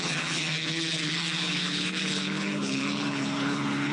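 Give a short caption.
Several race car engines running hard on an ice track, their pitch rising and falling as the cars accelerate and lift, with a steady hiss over them.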